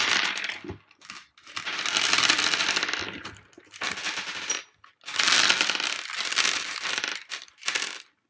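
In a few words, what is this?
candies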